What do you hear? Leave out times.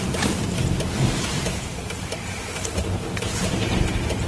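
Low, steady rumble of road traffic heard from inside a stopped car's cabin, swelling and fading.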